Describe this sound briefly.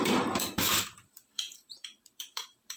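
Kitchen things handled close to the microphone.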